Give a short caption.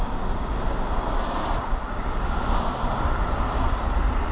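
Road traffic noise from a car driving on city streets: a steady low rumble with a hiss over it, swelling louder a few times.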